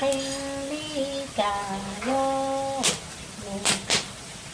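A Hmong woman singing slowly in long held notes for about three seconds, then a wood fire popping sharply three times, throwing sparks.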